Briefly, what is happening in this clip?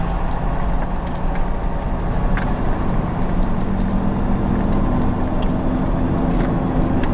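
Vehicle engine and tyre noise heard from inside the cabin while driving along a paved road, a steady rumble.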